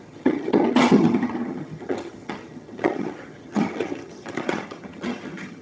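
Plastic soda bottle with ice cubes inside being batted and knocked about on a wooden floor by a puppy: irregular knocks and rattles, the loudest about a second in, then smaller knocks.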